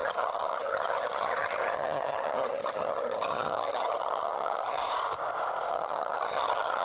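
Skateboard rolling over concrete on bare Hello ABEC 7 steel bearings, with the wheels removed, making a loud, steady scraping noise.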